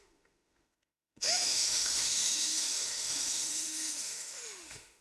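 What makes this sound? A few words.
electric screwdriver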